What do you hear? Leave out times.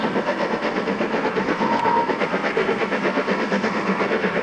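LMS Jubilee class three-cylinder 4-6-0 steam locomotive "Bahamas" working a train away, its exhaust beating steadily.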